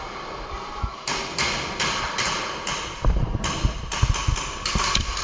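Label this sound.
breathing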